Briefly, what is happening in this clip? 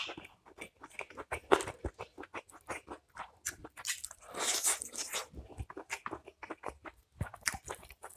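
Close-miked eating sounds of a man eating mutton curry and rice with his fingers: chewing and wet mouth smacks, with many short clicks and bursts as fingers work the food on a paper plate.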